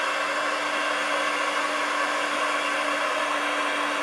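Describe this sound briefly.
Handheld craft heat gun running steadily: a rush of blowing air.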